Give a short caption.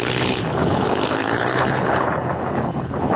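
Dirt bike engine revving hard as the bike laps a track, its pitch climbing and falling again and again as it accelerates and backs off, growing louder and fainter as it comes near and goes away.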